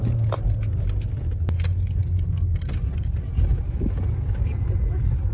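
Steady low rumble of a moving car heard from inside the cabin, with scattered knocks and clicks of a phone being handled.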